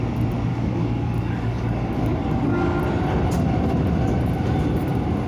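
Commuter electric train running, heard from inside the carriage: a steady rumble of wheels on track, with a low motor hum that fades about one and a half seconds in.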